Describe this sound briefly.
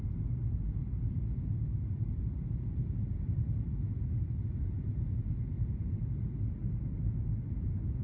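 Boeing 737 cabin noise on final approach with flaps down: a steady low rumble of engines and airflow, with a faint high whine.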